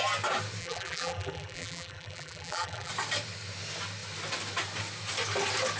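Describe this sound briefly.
Cooking over an open wood fire: a wooden spoon stirring and scraping in a metal pot of sizzling food, with scattered knocks and clanks of metal pots, lid and bowls.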